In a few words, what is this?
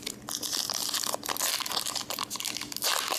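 booster pack wrapper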